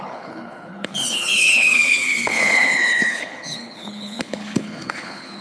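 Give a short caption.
Aerial fireworks going off in quick succession.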